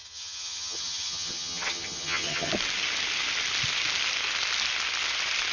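A Mentos-and-soda geyser erupting: a steady, fizzing hiss of foamy soda jetting out of the bottle, starting suddenly and holding, with spray falling back down.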